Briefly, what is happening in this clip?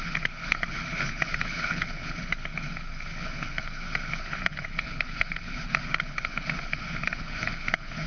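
Ford Ranger pickup driving on a paved road, heard through a camera mounted on the outside of its hood: a steady low rumble of engine and tyres under a rushing hiss of wind across the microphone, broken by frequent short sharp clicks.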